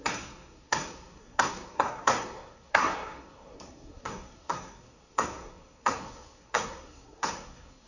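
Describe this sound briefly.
Hammer nailing timber purlins onto wooden roof rafters.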